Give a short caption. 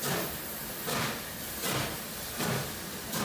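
Steam locomotive 3801, a NSW C38 class 4-6-2, pulling away under steam.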